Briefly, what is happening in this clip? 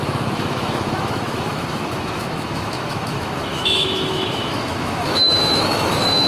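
Street traffic noise with vehicle horns.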